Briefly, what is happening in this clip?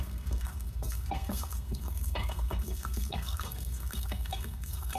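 Wooden spoon stirring a water-and-oil mixture into flour in a stainless steel bowl: irregular wet clicks and taps as the spoon works the sticky dough, with a thin stream of liquid trickling in. A low steady hum runs underneath.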